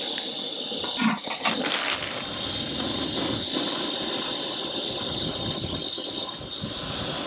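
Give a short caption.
Propane burner under a Skottle cooking disc hissing steadily.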